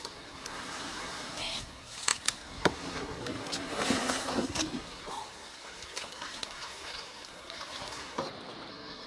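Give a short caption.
Canoe on the water: intermittent sloshing, knocks and rustling as it is boarded and paddled through dead brush.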